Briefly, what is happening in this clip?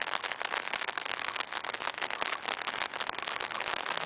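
Light rain, a sprinkle, falling on an umbrella held just over the microphone: a dense, steady spatter of many small drops.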